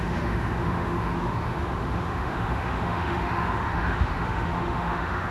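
NJ Transit diesel push-pull train moving away after passing: steady rumble of wheels on the rails and a drone from the PL42AC diesel locomotive at the far end.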